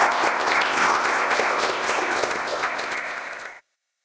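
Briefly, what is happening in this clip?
Audience applauding.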